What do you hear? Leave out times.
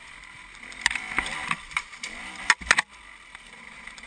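Dirt bike engine running and revving up and down as it rides a wooded singletrack trail.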